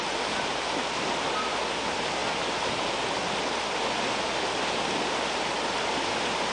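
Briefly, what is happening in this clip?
Oak Creek rushing steadily down a sandstone chute and over small ledges, a continuous, even rush of water.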